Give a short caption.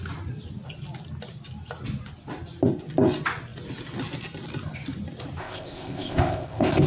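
Close-up eating sounds: chewing and occasional wet lip smacks.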